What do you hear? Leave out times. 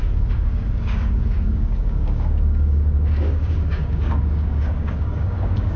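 Steady low drone of an ocean-going tugboat's diesel engines, heard from inside the boat's accommodation, with scattered sharp clicks and knocks throughout.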